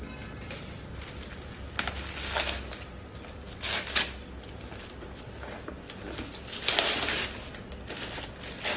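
Gift wrapping paper being torn and crumpled off a large box, in several separate rips and crinkles.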